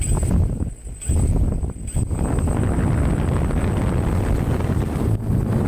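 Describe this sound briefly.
DJI Phantom quadcopter's motors and propellers buzzing through takeoff and climb, heard from the camera mounted on the drone.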